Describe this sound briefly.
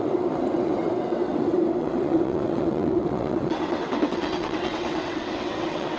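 BNSF double-stack intermodal freight train passing at speed.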